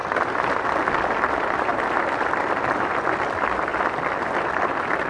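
Crowd applauding steadily: many hands clapping at once.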